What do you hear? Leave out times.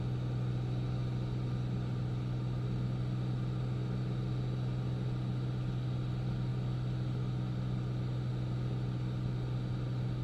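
Piston engine and propeller of a high-wing light aircraft in flight, a steady drone with a strong low hum that does not change.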